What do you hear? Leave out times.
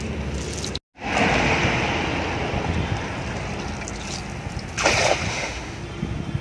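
A wet cast net rustling and shuffling on the ground as fish are shaken and picked out of it, with scattered small clicks and taps.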